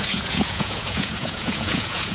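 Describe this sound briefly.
A dog digging and nosing into a hole in dry grass and soil.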